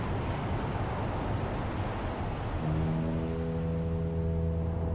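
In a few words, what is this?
foghorn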